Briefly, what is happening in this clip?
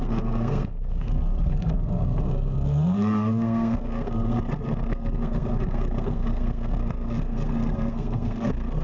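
Jet ski engine racing, its pitch sweeping up again and again as the throttle is opened and eased, over the rush of water and spray.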